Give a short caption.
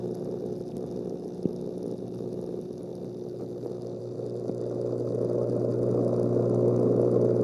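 Reef aquarium sump equipment running: a steady electrical pump hum with water rushing and splashing through the sump and refugium.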